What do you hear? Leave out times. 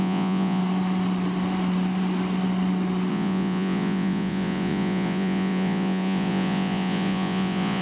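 Ditch Witch SK900 mini skid steer's engine running steadily at a constant high pitch while the machine digs rocky soil.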